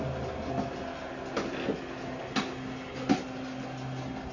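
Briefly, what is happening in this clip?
Electric roller shutter garage door closing.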